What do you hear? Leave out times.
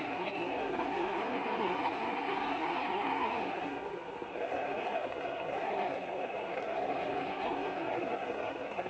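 A steady hiss with a wavering whine over it, its pitch drifting slowly up and down and dipping a few times.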